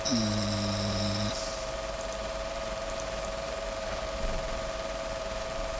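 Steady electrical hum from the recording setup. Shortly after the start comes a person's drawn-out vocal sound lasting about a second.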